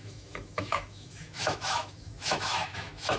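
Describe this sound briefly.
Kitchen knife slicing a leek into rings on a wooden cutting board.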